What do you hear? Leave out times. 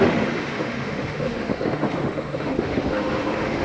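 Rally car's engine and road noise heard inside the cabin, easing back to a lower, steady run off the power through a 90-degree left turn.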